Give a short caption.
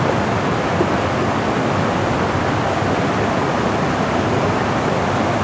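Small waterfall and rapids running over rock: a steady rush of water.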